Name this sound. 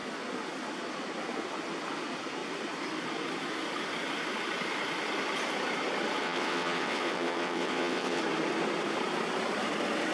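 vehicle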